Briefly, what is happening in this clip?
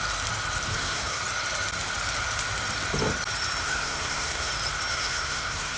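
A steady sizzling hiss, like food frying.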